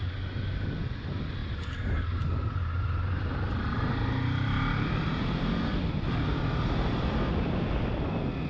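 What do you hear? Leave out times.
Kawasaki Ninja 400's parallel-twin engine heard from the rider's helmet as the bike rides through town.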